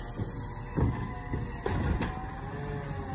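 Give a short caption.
Iveco Stralis garbage truck's diesel engine running while its automated side-loader arm tips a wheelie bin and lowers it back to the kerb. A hydraulic whine rises and falls in pitch.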